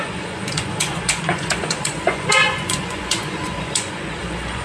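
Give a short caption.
Wooden spatula stirring and scraping whole spices (dried red chillies, seeds and peppercorns) being dry-roasted in a nonstick kadai, with scattered clicks and knocks against the pan.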